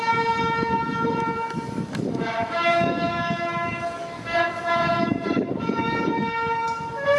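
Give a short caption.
Bugles sounding a ceremonial call: long held brass notes stepping up and down between a few pitches of the bugle's natural series.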